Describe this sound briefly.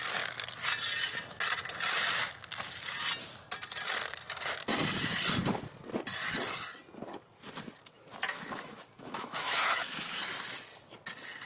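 A long-handled tool scraping and digging into crushed-rock track ballast in repeated irregular strokes, with gravel crunching and shifting.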